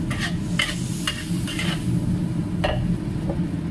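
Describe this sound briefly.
Metal spatula scraping and tossing beef and bell peppers in a wok while they fry and sizzle.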